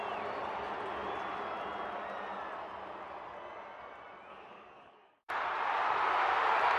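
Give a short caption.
Spectator crowd at a cricket ground.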